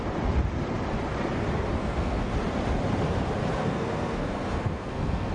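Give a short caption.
Steady rush of waves and choppy water at a river-mouth bar, with wind buffeting the microphone.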